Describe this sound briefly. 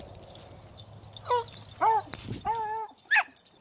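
Beagle pups barking and baying on a trail.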